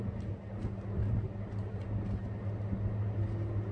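Scissors snipping paper in small, irregular cuts, faint over a steady low hum.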